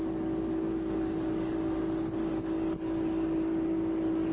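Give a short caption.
The engine of a 20-foot Hydrodyne ski boat runs steadily while the boat is underway.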